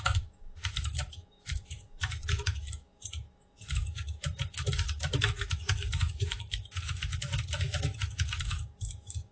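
Computer keyboard typing in quick runs of keystrokes broken by short pauses, stopping near the end.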